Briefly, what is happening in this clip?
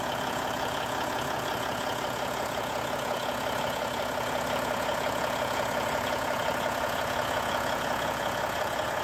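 Freshly in-frame-overhauled Cummins N14 500-horsepower red top inline-six diesel idling steadily, heard close to the open engine bay by the turbocharger.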